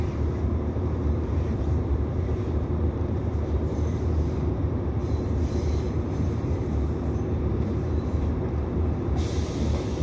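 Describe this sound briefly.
Inside an Irish Rail 2800-class diesel railcar running along on the approach tracks: a steady low drone of the underfloor engine and running gear with wheel-on-rail noise.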